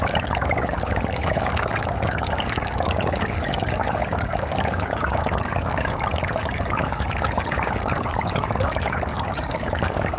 Walking Holme Stream
Stereo hydrophone recording of a small stream below Holme Moss summit.
Kirklees, UK, April 2011